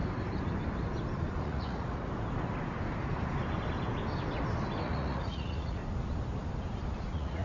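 Steady outdoor background noise with a few faint bird chirps.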